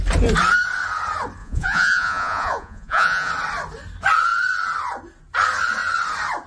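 A woman screaming over and over, six long high cries about a second apart, each falling in pitch as it ends. A few low thumps come just before the first scream.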